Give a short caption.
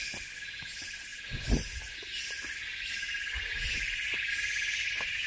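Rainforest insect chorus.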